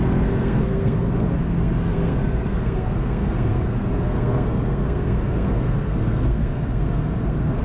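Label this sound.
car engine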